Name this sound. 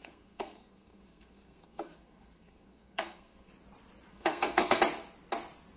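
spatula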